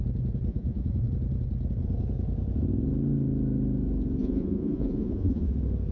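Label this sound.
UTV engine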